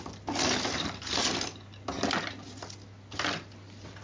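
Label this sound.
paper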